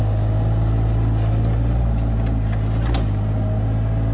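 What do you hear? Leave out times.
SANY SY35U mini excavator's diesel engine running steadily under working load, with a thin hydraulic whine that comes and goes. A few short knocks are heard as the bucket works the soil.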